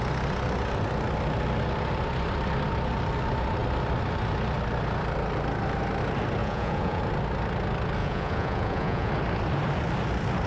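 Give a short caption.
Go-kart engine running while the kart is driven around the track, heard from the driver's seat under a heavy low rumble. Its note drifts gently up and down with the throttle.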